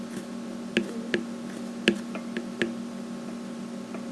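A stylus tip tapping and clicking on a tablet's glass screen during handwriting: several sharp ticks over a faint steady hum.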